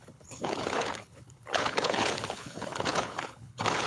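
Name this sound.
car cover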